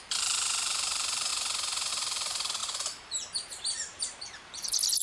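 Birds chirping: a dense, steady high trill for about three seconds, then a few separate quick falling chirps. About four and a half seconds in, a loud steady hissing, crackly noise takes over.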